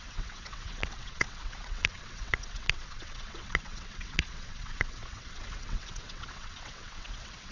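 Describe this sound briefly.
Steady rain.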